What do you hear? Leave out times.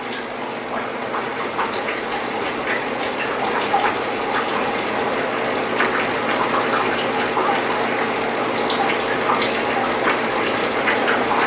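Water running steadily, as from a tap or shower, with irregular drips and small clicks.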